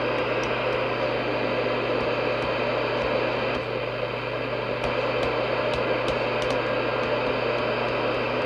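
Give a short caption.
Steady receiver hiss from the speaker of a Midland 77-810 Ready Rescue 27/81 MHz FM CB radio while its channels are stepped through with no signal on them.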